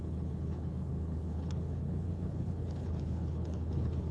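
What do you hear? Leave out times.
A single-deck bus's engine heard from inside the passenger saloon while the bus is under way.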